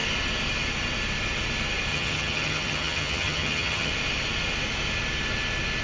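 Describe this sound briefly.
Helicopter in flight, heard from inside the cabin.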